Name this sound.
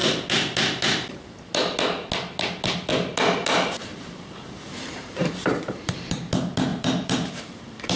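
rasp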